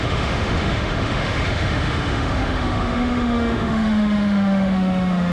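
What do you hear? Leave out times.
Motorcycle engine heard onboard at track speed over a steady rush of wind noise.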